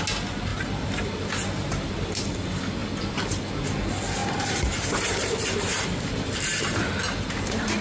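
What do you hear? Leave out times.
Scattered light clicks and small knocks as a wicker basket is handled and fastened onto a bicycle's rear rack, faint and irregular.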